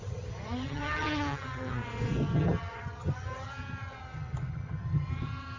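Small RC flying wing's motor and propeller whining as it throttles up for takeoff and climbs away, the pitch rising steeply about a second in and then wavering as the plane flies. A brief loud low thump about two and a half seconds in.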